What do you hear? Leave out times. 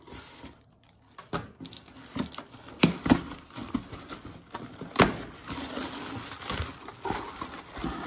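Hands opening a cardboard shipping box.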